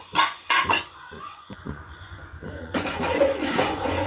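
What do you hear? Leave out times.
Steel cookware clanking.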